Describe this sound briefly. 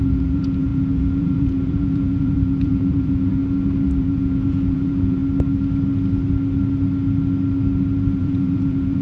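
Airliner's jet engines heard from inside the cabin while taxiing: a steady hum with a fixed mid-low tone and a fainter higher one, over a dense low rumble.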